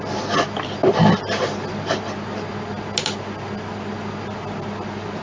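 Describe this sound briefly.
A few scattered clicks and taps of a computer keyboard and mouse being handled over a low steady electrical hum.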